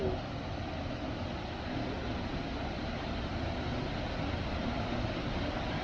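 A waterfall, still flowing and not frozen, pouring into an ice-edged pool: a steady rush of water.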